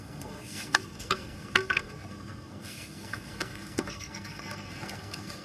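Sharp clicks and knocks of a plastic plate and grilled catfish being handled against a wire grill rack, several close together about a second or two in and a couple more a little later, over a faint steady high hum.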